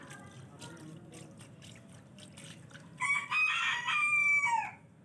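A rooster crowing once, starting about three seconds in: a loud call of about a second and a half that drops in pitch as it ends. Before it, soft patting and splashing of small hands in a shallow puddle.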